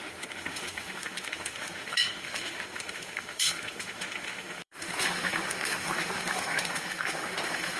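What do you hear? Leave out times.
Ginataang tambakol, tuna in coconut milk, bubbling at a simmer in a metal pan, with a few light clinks of a metal spoon against the pan.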